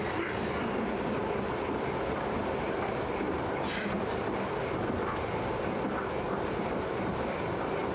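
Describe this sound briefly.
Tram running along its tracks, heard from inside at the front.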